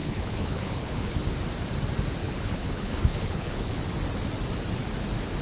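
Steady background hiss of the sermon recording, with a constant high-pitched whine and one faint tick about two and a half seconds in.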